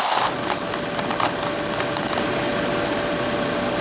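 Plastic pieces of a Crazy Radiolarian twisty puzzle clicking and rattling as its faces are turned by hand. A louder rattle comes at the very start and scattered light clicks follow over the next two seconds, after which only a faint steady hum remains.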